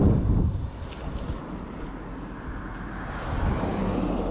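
Steady road noise of a moving vehicle with wind on the microphone, swelling for a second or so about three and a half seconds in.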